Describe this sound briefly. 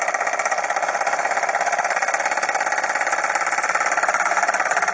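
Small model hot air engine running fast, its flywheel spinning and its piston linkage clattering rapidly, over the steady hiss of the gas torch flame heating its hot cylinder.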